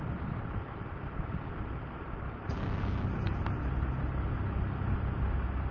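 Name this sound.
pushback tug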